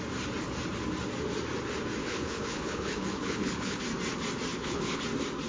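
Sanding on the body of a 1984 Chevrolet Monte Carlo: a steady scrubbing rasp with a fast, even pulse, taking the paint down to the original colour underneath.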